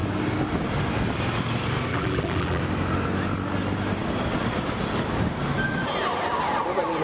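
Many motorcycle engines running together in dense street traffic, with a crowd's voices over them. Near the end the engines fade and many people are shouting over each other.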